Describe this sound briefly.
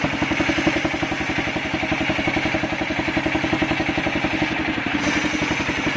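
Homemade circular table saw ripping waru wood planks into battens: the spinning blade cuts through the wood over its steadily running drive motor.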